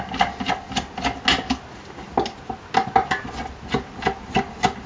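Light, irregular clicks and taps of a small screwdriver and fingers working on an electrocardiograph's printer assembly, plastic and metal parts knocking as the print head is worked loose.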